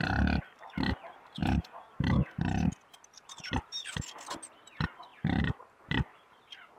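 Domestic pigs grunting: a run of short grunts in quick succession, loudest in the first half and softer and more spaced out later.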